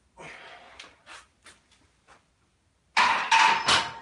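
Hard breathing after a heavy set, then near the end three loud metallic clanks in quick succession that ring on afterwards, like steel gym weights or a barbell striking the rack.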